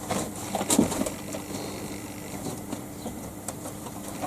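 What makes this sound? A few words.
cat claws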